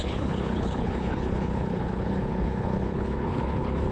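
Hire kart's engine running steadily at racing speed, heard onboard from the driver's seat.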